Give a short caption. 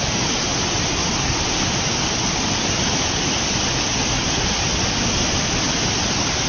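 Turbulent floodwater rushing and churning at the foot of a concrete dam wall: a steady, unbroken rushing noise.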